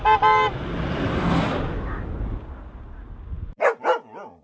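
A vehicle horn toots twice in quick succession as a truck drives past on a snowy road, followed by the rush of the truck going by. A little before the end the sound cuts off and a dog barks twice, then once more, softer.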